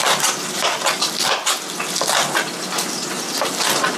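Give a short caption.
Chef's knife mincing onion on a plastic cutting board.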